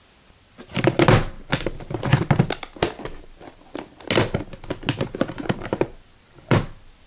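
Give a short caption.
Hands handling a small aluminium-framed case: two stretches of soft taps, scrapes and rustles.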